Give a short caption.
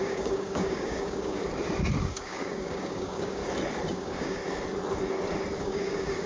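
Giant Fathom mountain bike rolling along a steel-mesh boardwalk and onto a dirt trail: a steady hum from the tyres and drivetrain.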